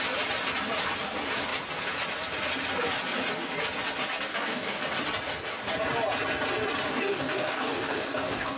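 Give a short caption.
Heavy hail coming down: a dense, continuous clatter of hailstones striking the ground and roofs, with voices faintly underneath.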